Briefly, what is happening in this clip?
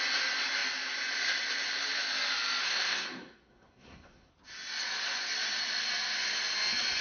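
A circular saw spins up and cuts through a black plastic ventilation duct in two passes, stopping between them.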